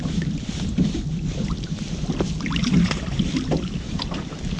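Wet drift net being hauled by hand over an open boat's gunwale, with scattered small knocks and rustles, over a steady low rumble of wind and water.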